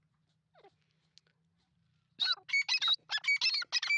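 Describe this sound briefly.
Grey francolin calling at close range.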